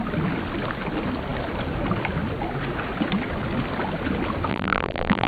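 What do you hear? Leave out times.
Shallow river water running over rocks and stones: a faint, steady babble of small ripples and splashes.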